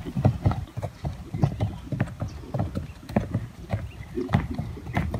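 Hoofbeats of a ridden grey horse in a collected trot on a soft dirt arena: dull thuds in a steady rhythm, a few to the second.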